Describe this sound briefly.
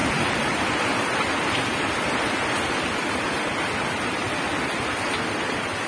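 Heavy rain pouring onto gravel ground, a steady hiss.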